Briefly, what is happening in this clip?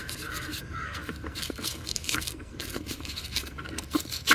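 A nylon brush scrubbing the plastic parts of a bicycle grip shifter in a tub of soapy water: bursts of rapid brushing strokes.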